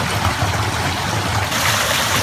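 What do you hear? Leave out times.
Steady rushing and gurgling of a small forest creek, its level stepping up and down several times.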